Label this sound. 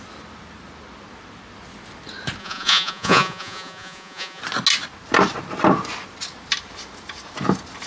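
hand tools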